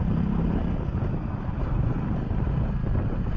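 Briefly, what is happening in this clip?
Motorcycle being ridden along a road, its engine mixed with steady road and wind noise on the microphone.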